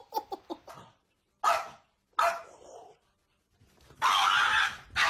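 Siberian husky vocalizing: a quick string of short yips, then two louder, drawn-out calls. Near the end come two loud, harsh, noisy bursts, the second one shorter.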